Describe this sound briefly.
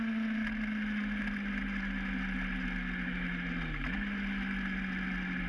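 Honda Hornet motorcycle engine heard from the bike, under steady wind rush. Its pitch falls slowly as it rolls off the throttle and slows.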